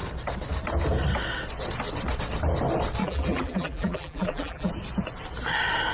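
Ink pen scratching and rubbing on drawing paper as lines are inked, faint. Behind it is a soft, even ticking about three times a second, and there is a single low knock about two and a half seconds in.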